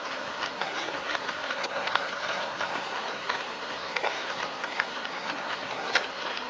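Running shoes of a pack of lead runners striking asphalt: a fast, uneven patter of footfalls from several runners at race pace.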